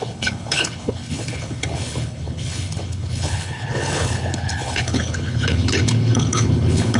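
Metal spoon and fork clinking against a plate and soup bowl during a meal. The sharp clicks are scattered, with more of them in the second half, over a steady low hum.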